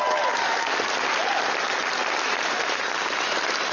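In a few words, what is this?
audience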